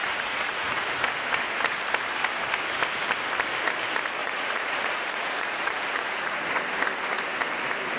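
Spectators applauding, a dense patter of hand claps with sharper single claps standing out about three times a second.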